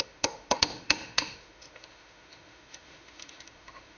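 Hammer striking a steel punch held inside a cast-iron lathe headstock: six sharp, ringing metal-on-metal blows in quick succession over about a second, then a few light clinks.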